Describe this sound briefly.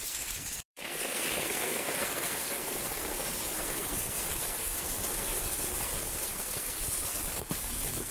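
Heavy monsoon rain.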